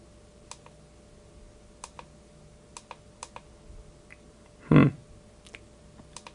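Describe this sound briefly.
Small plastic clicks from the power switch on a PCIe riser board being pressed again and again with no response, ending in a quick run of clicks; the board stays dead because the PSU has not been switched on to give standby power.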